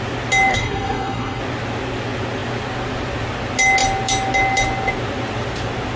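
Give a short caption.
Ceramic kitchen bowl clinked by something hard: one ringing clink.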